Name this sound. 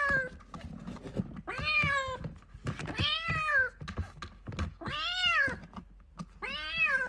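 kitten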